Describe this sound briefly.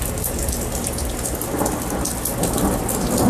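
Steady rain during a thunderstorm, with close drops ticking on nearby surfaces.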